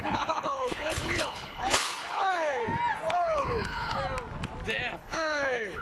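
Several voices shouting and calling out over a soccer field, with a few sharp smacks of a soccer ball being kicked, the loudest about one and a half seconds in.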